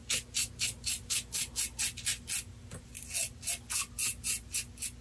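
American Liberty CNC stainless steel safety razor scraping through lathered stubble in short, quick strokes, about four a second, with a brief pause a little past halfway. Faint.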